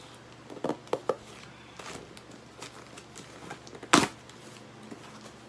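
Scissors snipping a few times and packaging being handled during unboxing, followed by a single sharp knock about four seconds in.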